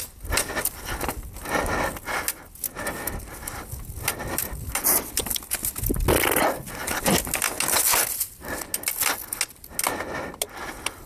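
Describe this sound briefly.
Mountain bike riding over a leaf-covered dirt singletrack: irregular clicks, rattles and scrapes from the bike and the tyres on leaves and roots.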